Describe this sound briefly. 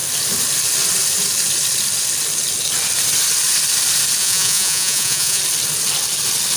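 Marinated beef pieces sizzling as they are laid into hot oil for shallow frying.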